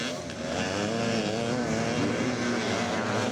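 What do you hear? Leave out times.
Several vintage motocross motorcycle engines running on the track, their pitch rising and falling quickly as the throttles are worked.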